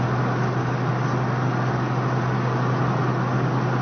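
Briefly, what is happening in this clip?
Car cabin noise while driving at a steady speed: a constant low engine hum under road and tyre noise, heard from inside the car.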